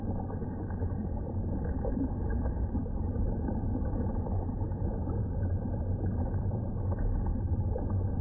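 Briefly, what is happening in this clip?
Small, shallow mountain creek running and trickling over gravel: a steady water sound.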